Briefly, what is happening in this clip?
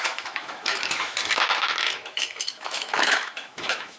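A plastic Lego minifigure blind bag crinkling and rustling as it is torn open, with small hard plastic pieces clicking.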